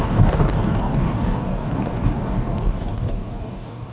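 Road and wind noise inside a Tesla Model Y's cabin at highway speed: a steady low tyre rumble with one short thud about half a second in, growing quieter toward the end.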